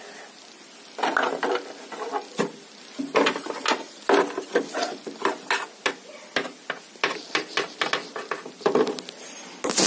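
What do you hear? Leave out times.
A small plastic toy figure tapping and clicking against the plastic floor of a toy play house as it is moved along by hand, in irregular clusters of light knocks.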